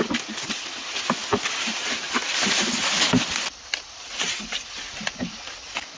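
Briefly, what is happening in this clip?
Leafy undergrowth and ferns rustling and brushing as they are handled and walked through, with scattered footsteps and sharp snaps of stems or twigs.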